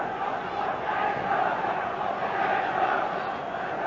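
A large football stadium crowd: the steady din of thousands of voices from the stands during open play.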